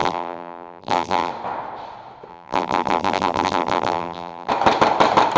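Airsoft guns firing: a couple of single shots at the start and a second pair about half a second in, then two rapid strings of about ten shots a second, each lasting about a second, one near the middle and one toward the end.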